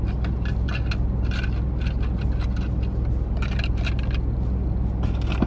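Hands handling a small plastic case and packaging for Apple Watch bands: bursts of light clicking, rustling and scraping, over a steady low hum.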